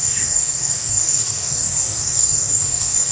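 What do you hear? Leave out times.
Steady, high-pitched drone of insects, over a low steady rumble.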